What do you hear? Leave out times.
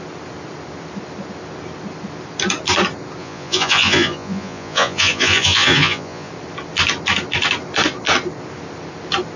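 Typing on a computer keyboard.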